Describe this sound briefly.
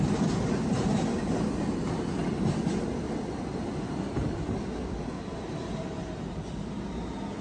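R160B subway train with Siemens propulsion arriving at a station.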